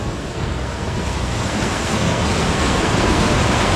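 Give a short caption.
Sea waves breaking in surf on a sandy beach and against shore rocks.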